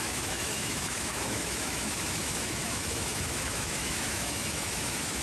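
Steady rush of water pouring and spraying from splash-pad fountains into a shallow pool.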